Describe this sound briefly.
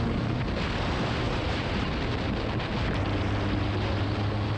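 Benelli 302S parallel-twin motorcycle engine running at a steady cruise, heard under heavy wind rush on the microphone. The engine note holds fairly level.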